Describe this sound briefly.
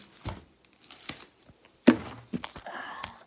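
Cardboard box and plastic bubble-wrap packaging being handled and pulled at: irregular crinkling, rustling and sharp clicks.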